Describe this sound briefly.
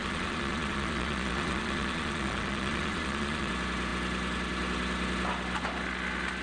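Fire engine's engine running steadily at a constant speed, a low hum with a steady high whine on top.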